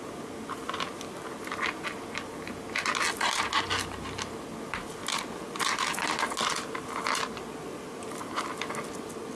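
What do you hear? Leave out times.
Scattered light clicks and rustles of a strung bead necklace and its thread being handled while knots are tied.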